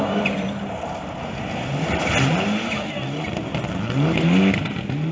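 Rally car engine revving hard as the car accelerates, its pitch climbing in several rising sweeps broken by gear changes.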